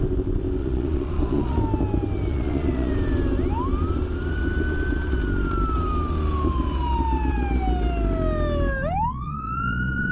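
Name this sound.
police siren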